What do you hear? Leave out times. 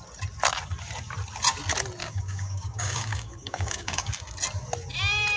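Steel trowels scraping and tapping as mortar is spread and natural stone cladding pieces are pressed and set, giving scattered clicks and clinks of stone and metal.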